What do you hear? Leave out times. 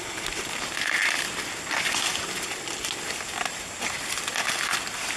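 Corn plants rustling and crackling in irregular bursts as green ears of corn are broken off the stalks by hand, the dry leaves crinkling.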